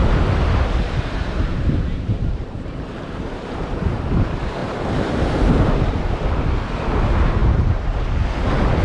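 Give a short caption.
Gulf of Mexico surf washing onto the beach, with wind buffeting the camera microphone in a gusty low rumble.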